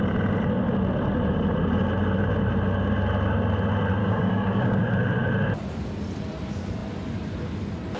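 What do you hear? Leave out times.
Sprint car V8 engines running at a steady, even speed, heard from onboard the cars. The sound switches abruptly several times.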